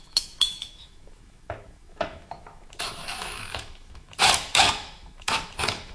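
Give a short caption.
Milwaukee cordless impact driver driving screws into the steel mounting brackets of an electric fireplace, in short runs of rapid hammering.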